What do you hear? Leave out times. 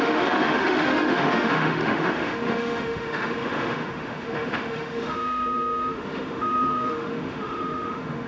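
Caterpillar excavator demolishing a masonry wall: its engine runs with a steady hum while the bucket breaks the wall.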